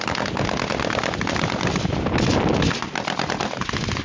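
Heavy automatic gunfire: rapid shots from automatic weapons, several a second and overlapping, with no break.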